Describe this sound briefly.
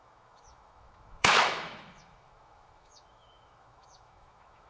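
Three short calls in quick succession.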